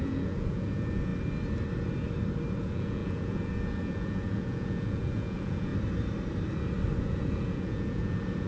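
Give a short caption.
Federal Signal 3T22 outdoor warning siren running through its test, its steady chord of tones faded to faint traces under a low rumbling drone, as when the rotating horns face away.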